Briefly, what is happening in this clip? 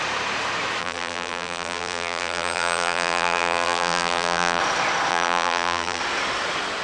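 Road traffic: a vehicle passing on the street.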